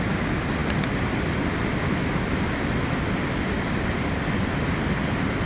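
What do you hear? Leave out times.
Steady, even rushing noise of rooftop cooling tower equipment running, fan and falling water.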